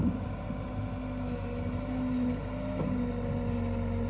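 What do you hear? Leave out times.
Escorts Digmax backhoe loader's diesel engine running steadily as the backhoe digs, its note wavering slightly under hydraulic load.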